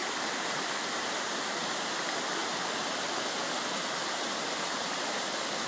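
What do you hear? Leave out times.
Rushing white water of a small rocky waterfall cascading over rocks.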